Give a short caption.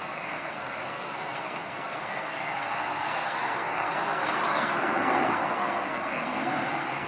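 Steam train running on the line at a distance, a steady even rumble of noise, with a few short bird chirps at intervals.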